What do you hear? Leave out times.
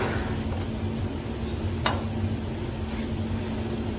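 A few short clinks and knocks of metal bowls and utensils being handled, over a steady low kitchen hum.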